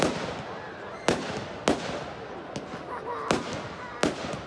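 Aerial fireworks bursting: five loud bangs at uneven intervals, with quieter pops between them.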